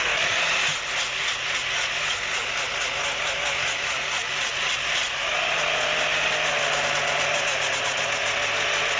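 Handheld power tool with a sanding disc running against carved pine wood, with a fast, regular scratching as the disc passes over the spiral grooves.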